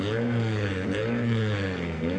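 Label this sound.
car engine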